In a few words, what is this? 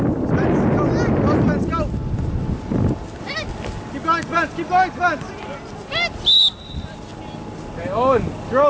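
wind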